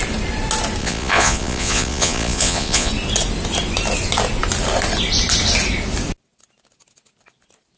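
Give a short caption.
Coconut cake batter being poured and scraped with a wire whisk from a glass bowl into an aluminium tube pan: faint scattered clicks and taps over a steady background hiss.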